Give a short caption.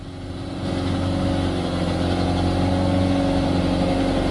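Light truck engines running hard under load on a steep climb, holding a fairly steady pitch.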